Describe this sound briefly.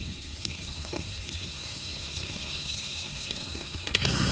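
Water bubbling steadily in a glass bong as smoke is drawn through it.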